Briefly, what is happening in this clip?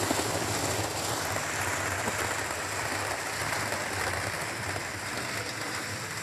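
Model railway train, a Class 47 model locomotive hauling a rake of Mk3 coaches, running round the layout. A steady, even running noise of wheels on the track and the locomotive's motor swells a few times as the train comes by.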